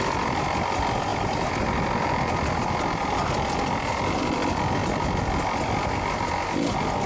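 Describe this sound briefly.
Beta 300 RR two-stroke enduro motorcycle engine running steadily as the bike rides a rough, stony dirt lane.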